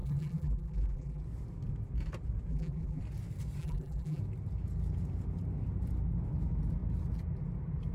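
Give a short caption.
Inside the cabin of a BMW 330i with its 2.0-litre turbocharged four-cylinder, driving on a street: a steady low rumble of engine and road.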